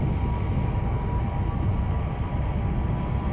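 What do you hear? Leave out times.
Jet airliner engines running: a steady low rumble with faint whining tones above it.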